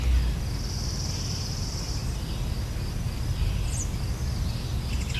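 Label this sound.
bird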